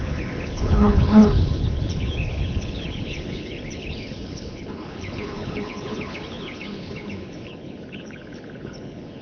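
Outdoor field ambience of insects buzzing, with many short high chirps repeating throughout. The whole sound slowly fades out toward the end.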